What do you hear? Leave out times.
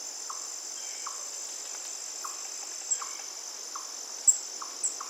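Crickets trilling in a steady high chorus.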